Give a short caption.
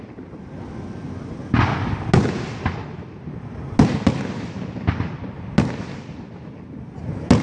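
Aerial firework shells bursting overhead.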